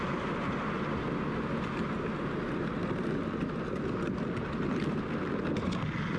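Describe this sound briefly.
Plastic kayak hull weighted with four cinder blocks scraping along asphalt as it is towed on chains behind a truck: a loud, steady grinding hiss mixed with road noise from the towing.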